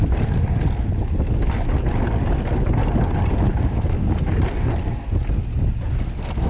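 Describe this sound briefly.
Wind rushing over the camera microphone with the rumble and rattle of a downhill mountain bike's tyres and frame on a dirt trail at speed.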